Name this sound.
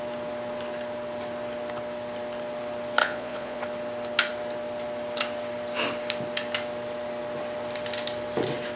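pistol parts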